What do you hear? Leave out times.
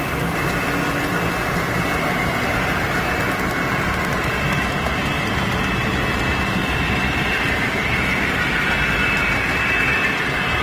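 Model trains running on track.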